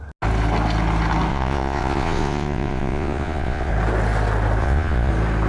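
Large dump truck's diesel engine idling steadily, a low even rumble that cuts in abruptly about half a second in after a brief low hum.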